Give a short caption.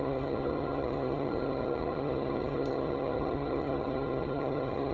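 Indoor vertical wind tunnel in operation: the air stream rushes steadily up through the flight chamber, with several steady tones running through it. It is heard from the chamber's mesh floor, right in the airflow.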